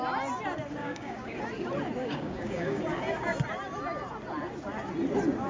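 Many voices talking and calling out over one another, the chatter of onlookers and players at an outdoor soccer game, with one sharp knock about three and a half seconds in.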